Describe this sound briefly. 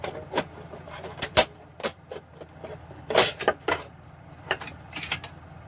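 A metal speed square being set down, slid and clacked against a sheet-steel computer case panel while a line is marked on it: scattered sharp metal-on-metal knocks and clicks, with short stretches of scraping, over a low steady hum.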